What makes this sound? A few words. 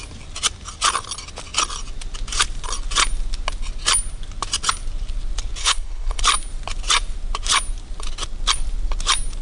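knife whittling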